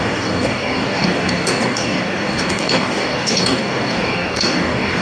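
Metal fork and spoon clinking and tapping against plates while eating: a dozen light, scattered clinks, the sharpest about four and a half seconds in.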